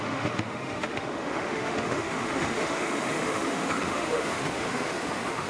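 Model train running past close by on the layout track: a steady rolling rumble of wheels and motors that grows a little louder over the first two or three seconds as it arrives. There are a few sharp light clicks in the first second.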